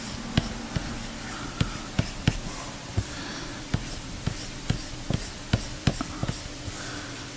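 Pen stylus tapping and scratching on a graphics tablet during short sketch strokes: irregular sharp taps, two or three a second, with faint scratching between them.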